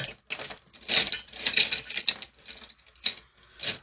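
Small makeup containers and pencils being handled and searched through: irregular clicks, taps and light rattling.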